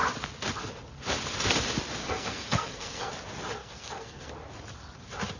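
Fallen leaves rustling and crunching in several short bursts as a German Shepherd pounces and scrabbles through them.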